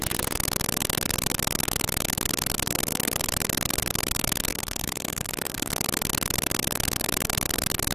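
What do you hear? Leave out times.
Steady, loud hiss of static that drowns out everything else, the sign of a badly degraded audio track.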